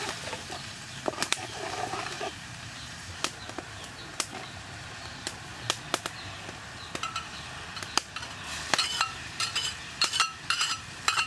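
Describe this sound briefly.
Metal spatula scraping and clanking against a steel wok while snail meat and chilies are stir-fried, with a steady sizzle from the hot oil.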